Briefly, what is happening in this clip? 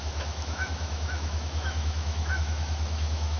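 Diesel-electric locomotive, a CN SD40-2.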